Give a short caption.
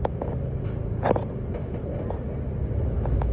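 Moving double-decker bus heard from inside.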